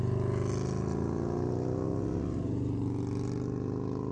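Suzuki Boulevard C90T's V-twin engine running steadily just after starting, a deep, even exhaust note.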